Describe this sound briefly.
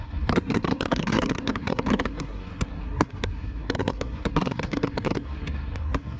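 Fireworks display.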